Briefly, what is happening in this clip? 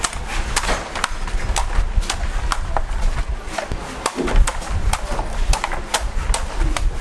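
A blade chopping at coconuts.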